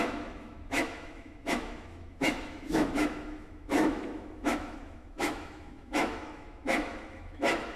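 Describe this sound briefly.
Violins laid flat on a table, their wooden bodies and fittings rubbed by hand as an extended technique.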